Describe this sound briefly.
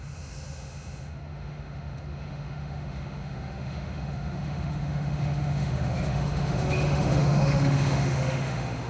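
Metra bilevel commuter train approaching and passing.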